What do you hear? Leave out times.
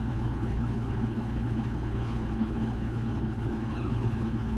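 Lifeboat launch tractor's diesel engine idling steadily, a low even drone. A few faint, short high calls sound over it.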